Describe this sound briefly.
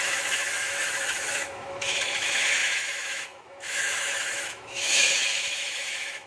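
A hand-held tool scraping against a large wooden stool blank as it spins on a wood lathe, in repeated strokes with short breaks, over the lathe's steady hum.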